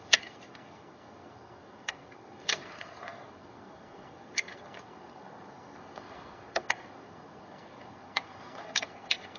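Scattered sharp clicks, about ten at uneven intervals with a quick cluster near the end, from a caulking gun being worked while silicone sealant is pushed into screw holes on the back of a plastic handrail mount.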